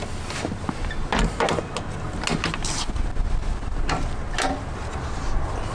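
Fire truck compartment doors and their metal latches being worked: a series of sharp clicks and knocks as one door is pushed shut and another is unlatched and lifted open. A low rumble runs underneath.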